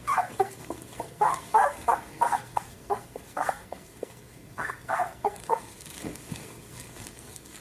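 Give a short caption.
Newborn cocker spaniel puppies squeaking and whimpering in short high chirps.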